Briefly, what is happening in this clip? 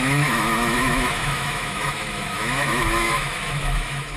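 Dirt bike engine ridden hard on a motocross track, its pitch rising and falling as the rider opens and closes the throttle through the gears, heard from a camera mounted on the bike.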